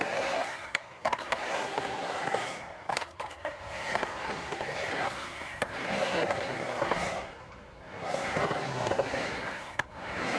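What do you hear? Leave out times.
Skateboard wheels rolling on a concrete bowl, the rolling rush swelling and fading as the rider carves up and down the walls. Sharp clacks come through at several points.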